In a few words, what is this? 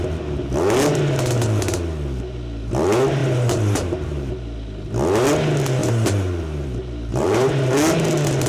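car exhaust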